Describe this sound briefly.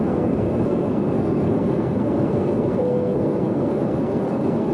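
Steady cabin noise of an easyJet Airbus A320-family airliner in flight: jet engines and rushing airflow heard from a window seat over the wing, a deep even rumble with a faint steady hum.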